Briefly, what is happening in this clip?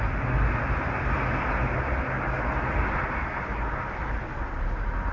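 Steady outdoor background noise with an uneven low rumble and no distinct events.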